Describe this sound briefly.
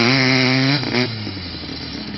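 Hercules Wankel 502 GS dirt bike's air-cooled single-rotor Wankel engine being ridden hard, its pitch rising and falling again and again as it revs up and drops back through the gears.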